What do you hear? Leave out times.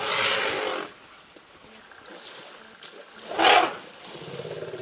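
Elephants calling at a waterhole: about four short, loud roaring calls.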